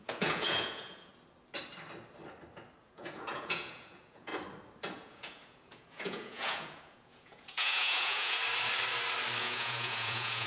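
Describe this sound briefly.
Angle grinder with an 80-grit flap disc grinding the edge of a steel mower blade clamped in a vise.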